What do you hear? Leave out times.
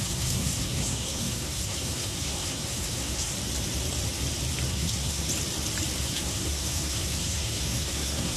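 Outdoor ambience.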